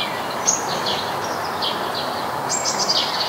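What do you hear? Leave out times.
Summer-morning room ambience: many small birds chirping outside, heard from inside a room.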